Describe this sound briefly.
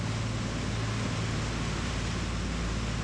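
Tour boat's engine running steadily at cruising speed, a constant low drone, with the wash of the propeller wake churning behind the stern.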